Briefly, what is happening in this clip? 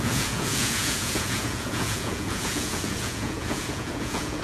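A steam locomotive approaching and passing, its exhaust beating in a steady rhythm that grows louder.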